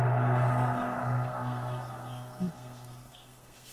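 A single low gong-like tone from the film's background score, with a deep hum and a cluster of higher overtones, slowly dying away.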